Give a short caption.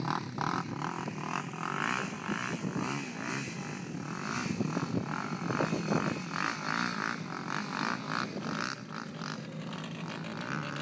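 Sport ATV (quad bike) engine revving up and down as it pulls away and rides off across sand, growing fainter as it gets farther away.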